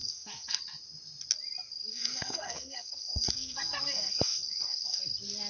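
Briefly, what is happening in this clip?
Insects chirring in a steady high-pitched chorus, with a few sharp clicks and faint wavy voice-like sounds beneath.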